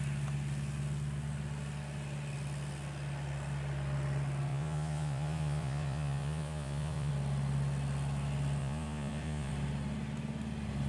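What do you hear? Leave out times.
Kubota L5018 tractor's diesel engine running steadily under load while driving a rear-mounted rotary tiller.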